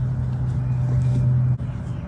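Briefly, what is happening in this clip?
A steady low hum, like a motor or engine running.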